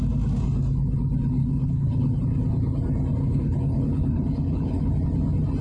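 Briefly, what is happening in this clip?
A moving car heard from inside the cabin: a steady low rumble of engine and tyre noise while driving.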